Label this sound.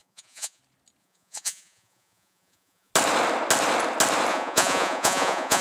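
pistol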